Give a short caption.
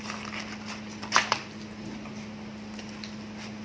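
Plastic spoons and forks clicking and scraping against cardboard food boxes.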